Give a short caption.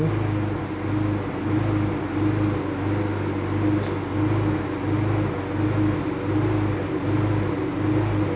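Engine-driven generator running steadily: a constant low drone with a slight regular throb.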